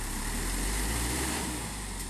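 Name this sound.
dump truck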